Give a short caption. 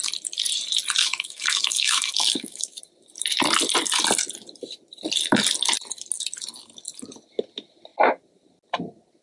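Wooden spatula stirring and mashing a thick, wet paste of minced chicken breast and tofu in a bowl, with irregular squelching and scraping.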